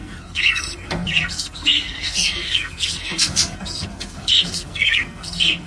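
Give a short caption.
A pair of budgerigars chattering in many short, quick chirps that keep coming throughout.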